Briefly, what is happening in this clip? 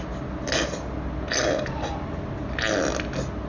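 Plastic TRESemmé shampoo bottle squeezed upside down into a mug of water, giving a series of short spurts as shampoo and air squirt out of the nozzle.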